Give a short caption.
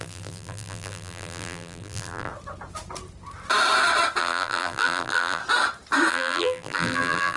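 Backyard hens clucking.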